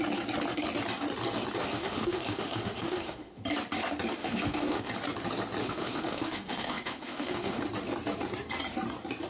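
Wire whisk beating a thin cake batter in a glass bowl by hand: fast, continuous wet swishing with the wires clicking against the glass, breaking off briefly about three and a half seconds in.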